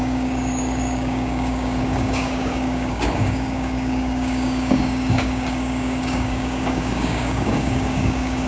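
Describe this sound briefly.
Mack LEU refuse truck with a Labrie Expert 2000 side-loader body.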